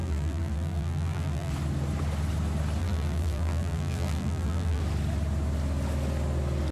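Off-road 4x4 engine running steadily while wading through a flooded river, with water sloshing and splashing around the vehicle. The sound drops out for an instant near the end.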